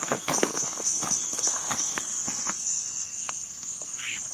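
Footsteps of several people walking on a dirt path during the first three seconds, over steady, rhythmic, high-pitched insect chirping, crickets or katydids, that runs throughout.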